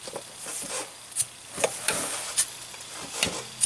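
Gloved hands working around a transmission's clutch slave cylinder and bell housing: faint rubbing with a few light clicks and taps of small parts.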